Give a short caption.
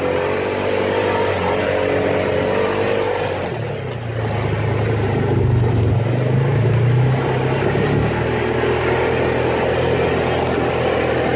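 Side-by-side off-road vehicle's engine running under way on a dirt trail, its pitch rising and falling with the throttle over a steady rush of tyre and wind noise.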